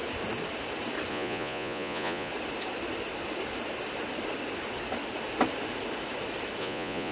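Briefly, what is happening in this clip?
An iron poker clanks a few times at the firebox of a clove-oil still.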